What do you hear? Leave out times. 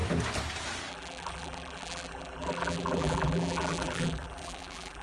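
Wooden sliding barn door rolled along its steel track rail on roller hangers, rumbling.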